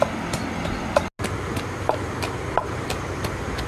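Wooden pestle pounding red chillies and garlic in a mortar, in regular strikes about three a second, two of them louder past the middle, with a brief break about a third of the way in.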